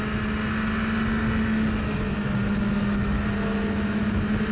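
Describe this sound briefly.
Sport motorcycle engine under way in third gear, heard onboard over a steady rush of noise.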